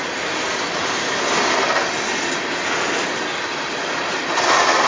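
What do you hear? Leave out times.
Coal hopper cars of a freight train rolling past, with continuous wheel and car rattle and clickety-clack over the rails.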